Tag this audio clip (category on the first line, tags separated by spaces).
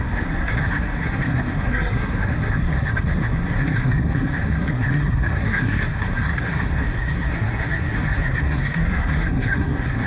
Soundscapes > Nature
artistic-intervention nature raspberry-pi sound-installation natural-soundscape Dendrophone field-recording phenological-recording alice-holt-forest soundscape data-to-sound modified-soundscape weather-data